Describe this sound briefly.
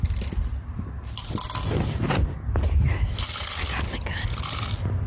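Handling noise from a camera being picked up and set down on a car.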